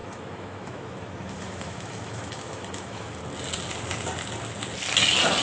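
Small whole slit brinjals (eggplants) sizzling and crackling as they go into hot oil in a clay pot. The sizzle starts faint and grows louder in steps as more are added, loudest near the end.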